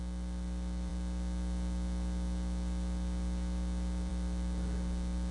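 Steady electrical mains hum with a stack of evenly spaced higher overtones, picked up through the church sound system's recording chain, rising slightly at the start and then holding level.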